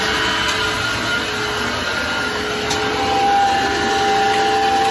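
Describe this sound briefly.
Cordless stick vacuum cleaner running steadily with a whine.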